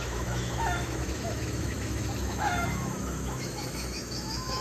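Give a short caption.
Insects chirring in a fast, even pulse, with a few short bird chirps now and then.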